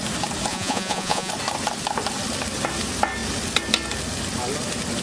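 Spiced masala sizzling and hissing on a large flat griddle, with scraping and stirring ticks throughout. A few sharp, ringing metal clinks come about three to four seconds in.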